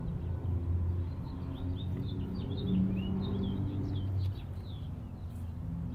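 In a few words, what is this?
birds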